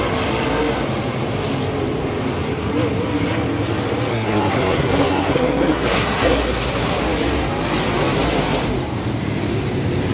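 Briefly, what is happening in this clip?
A pack of dirt-track race cars running at speed around the oval, many engines at once, with wandering engine tones over a steady din.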